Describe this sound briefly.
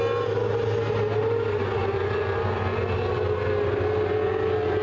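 A field of mini sprint cars racing on a dirt oval, their engines running together in a steady, high-pitched drone that rises and falls gently as the cars circle the track.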